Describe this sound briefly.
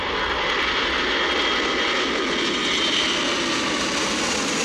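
Boeing C-17A Globemaster III's four Pratt & Whitney F117 turbofans at takeoff power as it lifts off and climbs away.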